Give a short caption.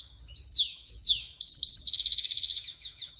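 Munia (emprit) singing: rapid, high-pitched chirps and buzzy trills in three bouts separated by short pauses.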